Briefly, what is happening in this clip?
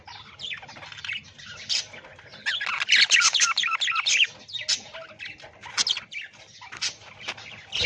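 Budgerigars chattering continuously: a stream of short chirps, warbles and squawks with sharp clicks among them.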